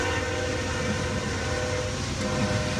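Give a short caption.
BNSF diesel freight locomotives sounding their air horn in a series of long and short blasts for a road crossing, over the low rumble of the passing engines.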